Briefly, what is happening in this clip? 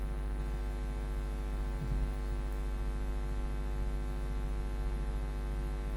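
Steady electrical mains hum, a buzz with many evenly spaced overtones over faint hiss, with a couple of soft low bumps.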